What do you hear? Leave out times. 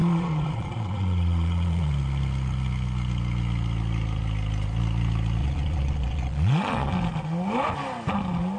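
Ferrari 458's 4.5-litre naturally aspirated V8 starting from cold with its exhaust valves held open: it catches with a rev flare, settles to a fast idle.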